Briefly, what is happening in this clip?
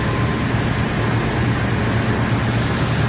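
Steady industrial machinery noise inside a plant: a constant hiss with a low hum under it and a faint, even high tone, unchanging throughout.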